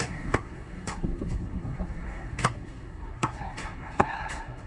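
Heavy cleaver chopping through a shark's body on a chopping block: several sharp chops, irregularly spaced about a second apart.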